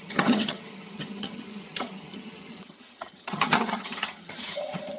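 Knocks, clinks and scrapes of cookware being handled and set down: a stainless steel bowl of potatoes and the plastic steamer dish being placed on a food processor, over a faint steady hum that fades a few seconds in. A short beep sounds near the end.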